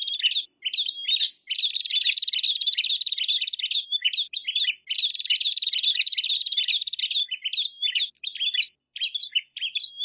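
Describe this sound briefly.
Small songbirds chattering in a dense, agitated chorus of rapid chips and trills, the noisy calls that bird-catchers play as a lure to draw other small birds in. The chattering runs on almost without pause.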